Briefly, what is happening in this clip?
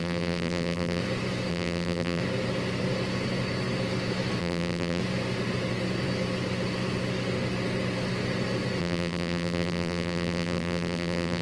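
Steady low hum that does not change, with a faint high whine above it.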